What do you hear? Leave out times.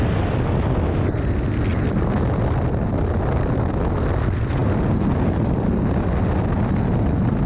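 Loud, steady rush of wind buffeting the microphone, mixed with the engine and propeller of a small single-engine high-wing plane, heard at its open jump door in flight.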